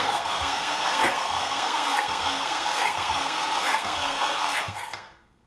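Honda K20A engine cranked over on its starter motor for a compression test, with the spark plugs out and the injectors unplugged. It cranks steadily for about five seconds, then stops abruptly.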